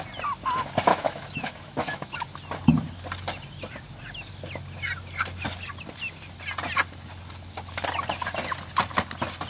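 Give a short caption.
A flock of naked-neck hens clucking and chattering in short calls, mixed with many short sharp taps.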